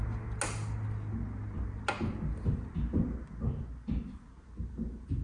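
Sharp clicks of a finger pressing the push buttons on a 12-volt compressor fridge's plastic control panel, one near the start, one about one and a half seconds in, and two close together near the end as the ON/OFF button is pressed to power it up. A low steady hum stops about one and a half seconds in.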